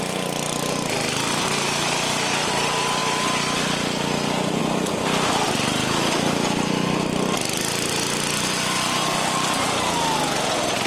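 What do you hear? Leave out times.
Old riding lawn mower's small gasoline engine running with a rough, rattly note, revving up and down as it is driven.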